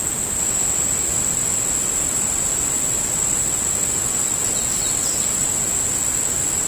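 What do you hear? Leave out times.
A chorus of insects (crickets or cicadas) making a steady, unbroken high-pitched drone.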